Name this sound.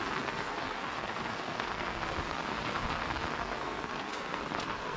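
rain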